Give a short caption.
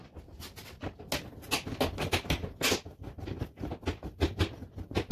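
Hands working plastic trim and parts into place: irregular clicks, taps and plastic rattles.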